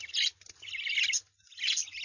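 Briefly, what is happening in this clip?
Budgerigar chattering: rapid runs of high chirps and scratchy warbles that break off briefly a couple of times, with a few dull bumps underneath.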